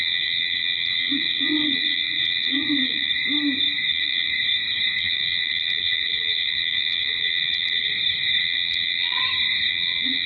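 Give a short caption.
A steady, high-pitched insect chorus drones throughout.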